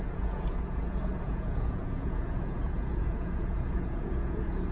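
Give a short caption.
Car engine idling with a steady low rumble, heard from inside the cabin.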